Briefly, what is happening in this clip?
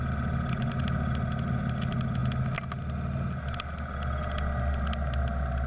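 Motorcycle engine running steadily at highway speed, its level dipping briefly a few times.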